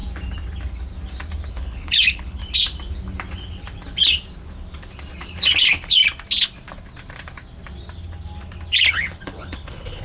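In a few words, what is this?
budgerigar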